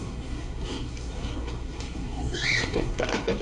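A stack of black plastic plant pots being picked up and handled: a short squeak about two and a half seconds in, then several light plastic clicks and knocks.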